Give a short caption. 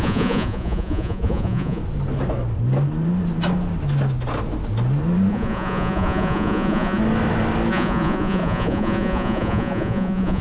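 BMW E46 rally car engine heard from inside the cabin at full stage pace, revving up and dropping back repeatedly through gear changes and lifts for corners. Frequent short clicks and knocks of gravel and water thrown against the car run alongside it.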